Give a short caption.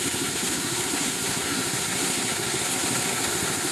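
Homemade band sawmill running steadily as its band blade cuts lengthwise through a large gmelina (white teak) log, its drive making a steady machine hum.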